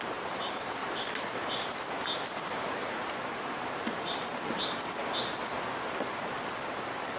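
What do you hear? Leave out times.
A small songbird sings three short runs of quick, evenly repeated high two-note phrases.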